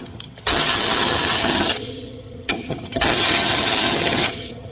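Cordless impact driver with a 10 mm socket running in two bursts of a little over a second each, rattling out the cap bolts of a snowmobile primary clutch.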